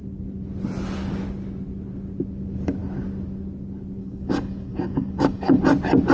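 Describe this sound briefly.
The square 90-degree spine of an O1 tool steel survival knife scraping down a large ferrocerium rod, striking sparks into maya dust tinder.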